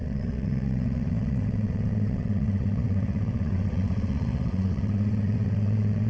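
Honda Transalp's V-twin engine running at low speed with an even, pulsing note, then cutting off near the end.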